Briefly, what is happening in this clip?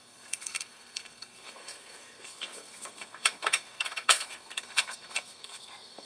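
Hand tools and bolts on metal while the cooling-fan assembly is bolted in: scattered metallic clicks and clinks.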